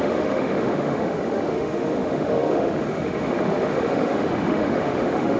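Kawasaki KLX 300's single-cylinder engine droning steadily at cruising speed, around 60 mph, through a new Delkevic carbon slip-on exhaust, mixed with wind rush. It runs clean with no popping.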